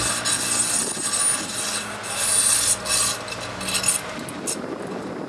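HTM GTL articulated tram passing close by through a curve, its wheels grinding and rasping on the rails over a steady low hum that fades about four seconds in.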